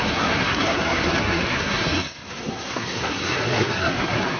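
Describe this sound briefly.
Covered hopper cars of a grain train rolling past close by: a steady rumble of steel wheels on rail, with thin high-pitched wheel squeals at times.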